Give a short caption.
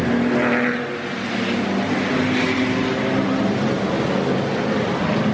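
Historic racing car engines running.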